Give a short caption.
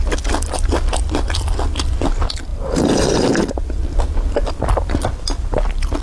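Close-miked crunching bites and chewing of a crisp pan-fried beef pie.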